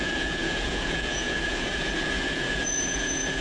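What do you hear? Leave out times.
Diesel shunter and steam locomotive moving slowly through an engine shed.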